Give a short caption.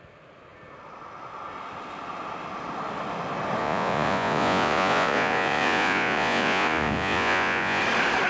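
EP07 electric locomotive hauling an EIC Panorama passenger train approaching and passing at speed.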